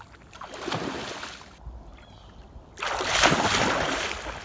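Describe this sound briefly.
A Doberman splashing in shallow water.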